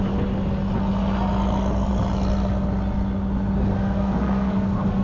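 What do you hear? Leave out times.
An engine running steadily at one unchanging speed, a constant low drone that holds for the whole stretch.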